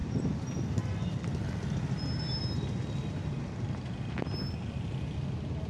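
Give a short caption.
Steady low rumble of road traffic.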